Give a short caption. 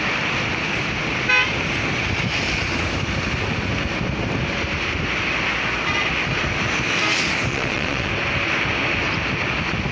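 Steady road and traffic noise from riding in a moving vehicle on a busy road.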